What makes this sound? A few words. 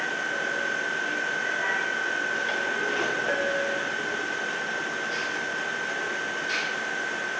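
departure bell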